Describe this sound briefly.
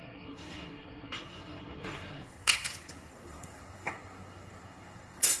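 Kitchen clatter of a knife, frying pan and utensils: a scattering of sharp knocks and clinks.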